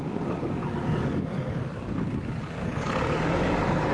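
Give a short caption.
JCB 3DX backhoe loader's diesel engine running under load as the front bucket pushes and levels loose soil.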